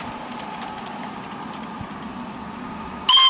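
Small ride-on live-steam locomotive running steadily past on miniature railway track. Near the end, a short loud whistle toot.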